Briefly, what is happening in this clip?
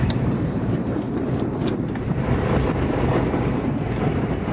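Boat motor running steadily in a low hum.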